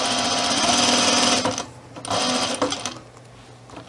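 Juki industrial sewing machine stitching in two runs: a steady run of almost two seconds, a short pause, then a brief second run before it stops.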